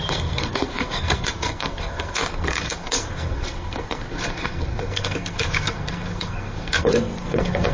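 Scissors cutting around a thin plastic water bottle to take its top off: a run of irregular sharp snips and crackles of the plastic.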